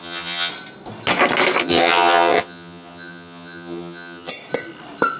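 A metal baking pan scraping and knocking against a ceramic platter for about a second, then a quick run of sharp clinks as a fork scrapes along the pan.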